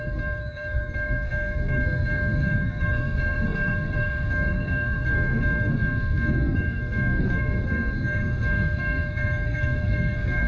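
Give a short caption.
Grade crossing warning bell ringing as one steady high tone over a low rumble while a VIA Rail passenger train approaches.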